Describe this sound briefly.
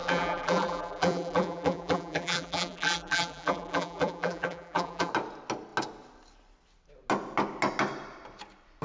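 A steel screwdriver jabbed and knocked repeatedly against the rust-covered steel tubes of a Noble's spaceframe chassis, probing the corroded tubing.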